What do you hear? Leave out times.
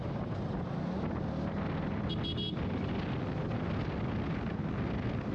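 Wind rushing over the microphone on a moving Yamaha R15 V3, its 155 cc single-cylinder engine running under it at road speed.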